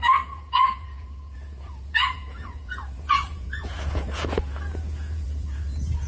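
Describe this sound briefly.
Podengo puppy yapping in short, high-pitched barks.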